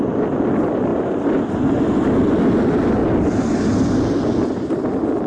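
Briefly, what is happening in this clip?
Norfolk & Western No. 475 steam locomotive working toward the microphone, its exhaust a loud, steady, rough rush, with wind buffeting the microphone.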